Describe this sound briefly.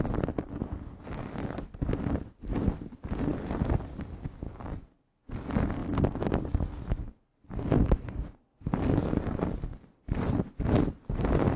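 Long nails scratching and rubbing fast through hair on a scalp, close to the microphone.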